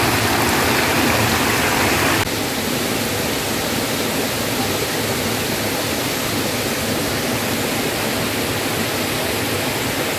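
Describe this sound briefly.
Steady rushing of flowing water, a continuous wash with no distinct events.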